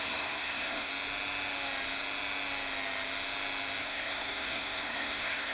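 Small handheld rotary tool running steadily with a compound-loaded cotton polishing bob held against the stainless steel edge of a Seiko 6309 watch case, buffing it towards a shine. The motor's whine sinks slightly in pitch over the few seconds.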